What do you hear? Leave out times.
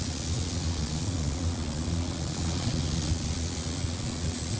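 Gravity-feed paint spray gun hissing steadily with compressed air as it sprays paint onto a car body, over a steady low hum.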